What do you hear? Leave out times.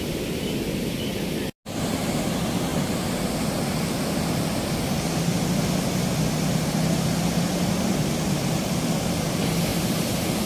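Steady rush of floodwater pouring through a river barrage's gates and churning white below them.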